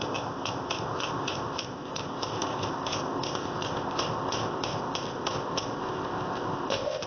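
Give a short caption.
Small hand-work at a workbench: a run of light clicks and scratches from tools and LED leads being handled.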